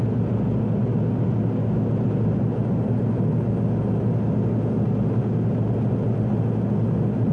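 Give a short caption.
Cabin drone of a Pilatus PC-12 in flight: its single Pratt & Whitney PT6A turboprop engine and propeller give a steady low hum over a broad rush of noise, unchanging throughout.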